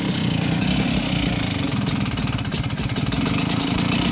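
Vespa PX two-stroke engine running steadily with a rough, rattling clatter ('kemerasak'), a noise the mechanic is sure comes from the piston or piston rings.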